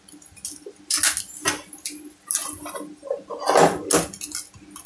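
Spatula scraping and tapping against steel cookware as thick cooked gram-flour batter is turned out onto a steel plate: a few faint clicks and scrapes, the two loudest close together near the end.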